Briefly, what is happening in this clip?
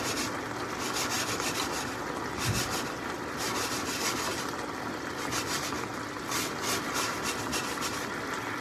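Mushroom masala sauce simmering in a large frying pan, a steady hiss that swells and fades.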